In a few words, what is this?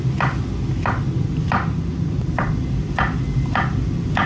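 knife chopping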